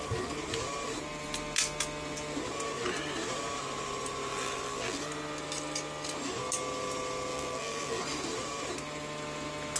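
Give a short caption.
3D printer stepper motors whining as the printer moves.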